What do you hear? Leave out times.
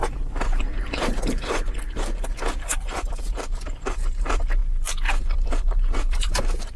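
A person chewing crisp lettuce: many irregular crunches and wet bites in quick succession.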